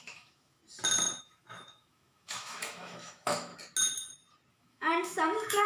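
Glass marbles and a stone dropped into small stainless steel cups of water, about five sharp clinks, each with a brief metallic ring.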